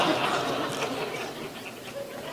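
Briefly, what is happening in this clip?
Audience laughing quietly.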